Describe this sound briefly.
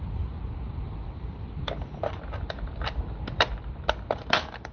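Plastic toy pump-action shotgun being handled with its action worked, giving sharp plastic clacks and clicks.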